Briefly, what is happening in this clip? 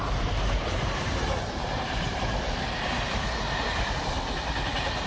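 Electric-hauled passenger train passing close by, its coaches' wheels running loudly over the rails.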